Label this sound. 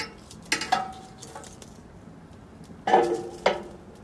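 metal clanking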